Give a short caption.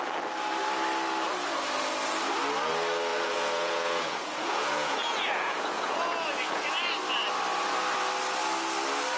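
Riverboat engine running under way, its pitch rising and falling again and again as the throttle is worked through the shallows, over the rush of water along the hull.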